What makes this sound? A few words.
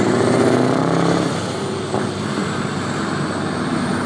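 truck engine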